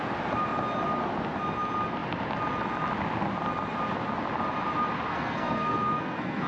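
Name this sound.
reversing alarm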